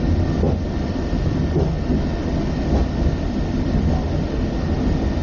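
Fifth-generation Hong Kong Peak Tram funicular car running on its rails, heard from inside the car: a steady low rumble with a faint, steady high whine.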